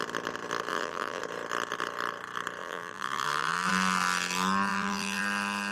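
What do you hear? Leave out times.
Small propeller-driven drone's piston engine running just after being hand-started.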